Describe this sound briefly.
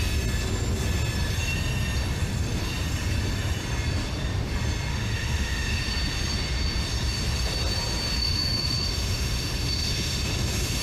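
Freight cars (tank cars and covered hoppers) rolling past, with a steady low rumble of wheels on rail.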